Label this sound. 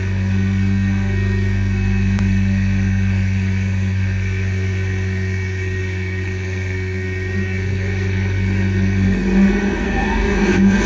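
race car engine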